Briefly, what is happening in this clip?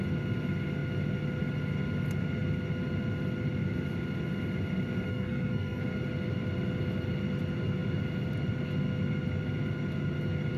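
A Boeing 737-800's CFM56-7B jet engines idling, heard from inside the cabin: a steady low hum with several steady whining tones above it, unchanging throughout.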